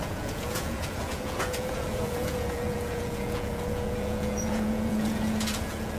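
Bus interior while driving: steady low engine drone and tyre noise, with a held whine through the middle and a few light rattles.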